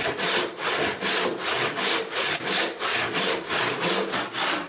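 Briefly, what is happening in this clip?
Hand resawing a walnut board with a large handsaw: steady, even back-and-forth saw strokes ripping down through the board's width to split it into two thin panels.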